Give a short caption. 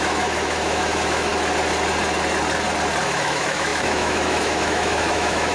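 John Deere 4440's turbocharged six-cylinder diesel running at idle.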